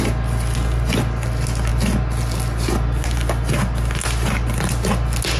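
A hand squeezing and pressing foam-filled slime, giving irregular wet pops and crackles, the sharpest about five seconds in. A steady low hum runs underneath.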